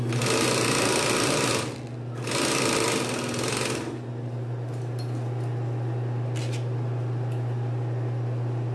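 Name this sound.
sewing machine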